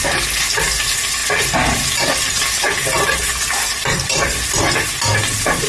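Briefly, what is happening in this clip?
Sliced onions and garlic sizzling in hot corn and olive oil in a nonstick pot, while a metal spoon stirs and clicks against the pot.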